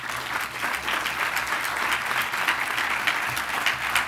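Audience applauding, rising in quickly and holding steady.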